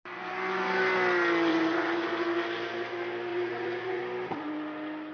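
Race car engine running at high revs, starting suddenly under half a second in. Its pitch dips slightly and then holds steady, with a brief click about four and a half seconds in, and it fades away at the end.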